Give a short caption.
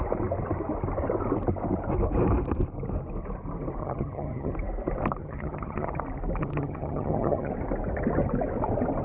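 Muffled underwater rumbling and bubbling during a scuba dive, heard through a waterproof camera housing.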